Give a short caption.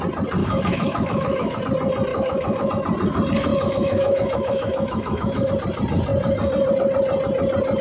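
Small fishing boat's engine running steadily, a constant hum with a fast even pulse.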